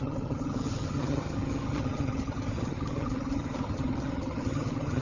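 Enduro dirt bike engine running at a steady, low engine speed, with no revving up or down.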